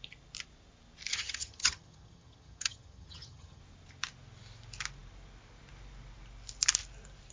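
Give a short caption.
Tortoise biting and chewing food close up: irregular crisp crunches and snaps.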